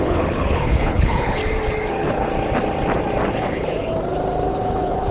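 Racing kart engine heard onboard at speed under a heavy rushing noise; its pitch eases off about half a second in, as off the throttle for a corner, and climbs again over the last second and a half as the kart accelerates.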